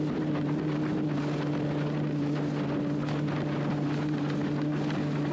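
Flipsky 70165 brushless electric motor driving a SUP board at high power, a steady hum of unchanging pitch under the rush of water spray and wind on the microphone.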